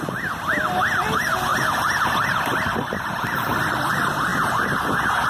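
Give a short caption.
Emergency vehicle siren on a fast yelp.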